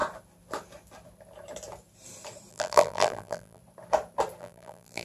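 Makeup items being handled on a counter: an irregular run of light clicks and knocks, as of lipstick tubes and caps being picked up and set down.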